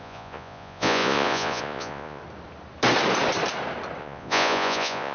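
Three shotgun shots, about two seconds and then a second and a half apart, each trailing off slowly.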